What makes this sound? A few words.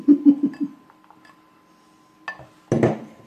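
beer bottle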